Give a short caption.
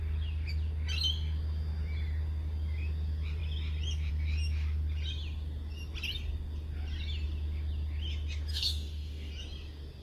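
Birds chirping and calling in short, scattered bursts over a steady low rumble.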